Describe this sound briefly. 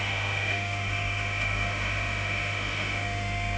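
Electric hair clipper running with a steady buzz as its blade is flicked against short hair to blend out the line of a skin fade.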